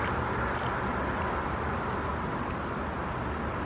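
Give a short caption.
Steady background hum and hiss, with a few faint soft clicks from a person chewing a sandwich.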